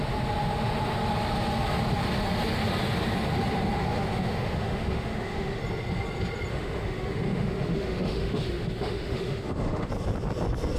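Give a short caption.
Express train running at speed: a loud, steady rumble of wheels on rail, with wheel squeal and the clatter of wheels over rail joints.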